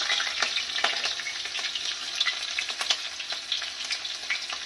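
Oil sizzling in a kadhai as cumin seeds, whole garlic cloves and chopped green chillies fry, with scattered crackles and a metal spatula scraping and stirring against the pan.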